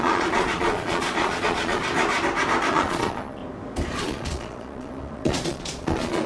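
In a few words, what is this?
marker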